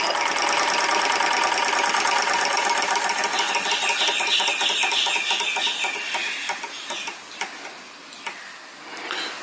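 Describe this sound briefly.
Huxtable hot air (Stirling) engine running steadily, with a fast, even mechanical rhythm from its piston and crank.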